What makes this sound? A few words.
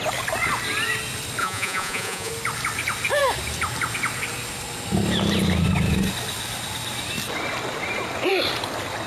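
jaguar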